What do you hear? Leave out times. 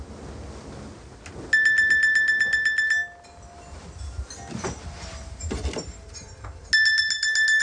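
Mobile phone alarm beeping.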